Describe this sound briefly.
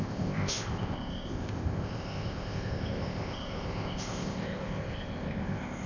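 Comeng electric suburban train approaching and drawing into the platform.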